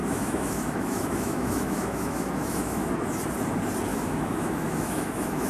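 Whiteboard being wiped with a hand-held duster: a steady rubbing.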